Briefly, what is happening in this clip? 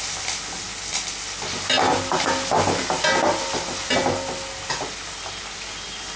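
Chopped onions sizzling in hot oil in a stainless steel pan, the sizzle slowly getting quieter.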